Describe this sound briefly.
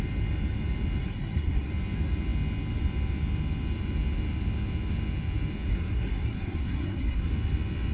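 Boeing 737-800's CFM56 jet engines running steadily as the airliner rolls along the runway, heard inside the cabin: a steady low rumble with a steady high whine over it.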